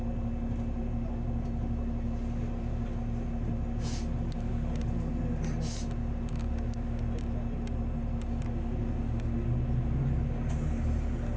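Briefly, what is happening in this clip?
Inside a 2001 New Flyer D40LF transit bus: its diesel engine running with a steady low drone and a constant hum.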